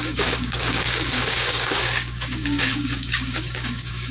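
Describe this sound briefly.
Plastic courier pouch crinkling and rustling as it is opened by hand, with a few sharper crackles.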